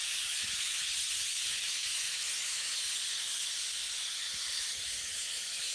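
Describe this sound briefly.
Steam locomotive 45231, an LMS Stanier Black Five 4-6-0, blowing steam from its open cylinder drain cocks.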